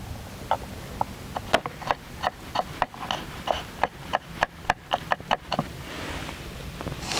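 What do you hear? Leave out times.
Kitchen knife chopping on a wooden cutting board, mincing garlic.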